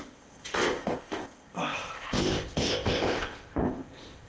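A weightlifter breathing hard and straining through a failed clean-and-jerk attempt, then the loaded barbell with bumper plates dropped to the floor about two seconds in: a heavy crash followed by a couple of smaller knocks as it settles.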